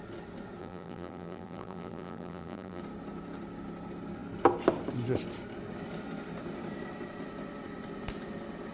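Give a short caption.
Van de Graaff generator's electric motor and belt running with a steady hum.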